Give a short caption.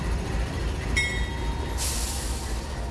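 GE AC4400CW diesel locomotive rolling slowly past with a steady low engine rumble.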